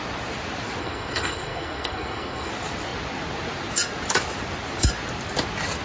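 SOTO CB-canister gas stove being lit: a few sharp clicks of its push-button piezo igniter, the loudest about four and a half seconds in, as the gas catches.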